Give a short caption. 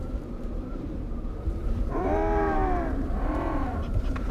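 Penguins calling.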